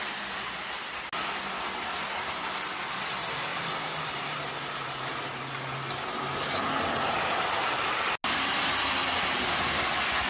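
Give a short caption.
Model trains running on the layout's track, a steady rattling rush of wheels and small motors that swells and fades as the trains come past close and move away.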